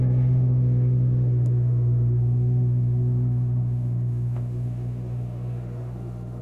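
The 521 cc, 45 hp petrol engine of a giant-scale RC Pitts Special biplane running at full power with its 40-inch propeller on the takeoff run. It holds a steady pitch, then fades somewhat from about halfway through as the plane climbs away.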